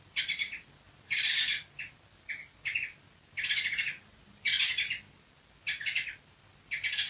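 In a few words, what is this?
parrot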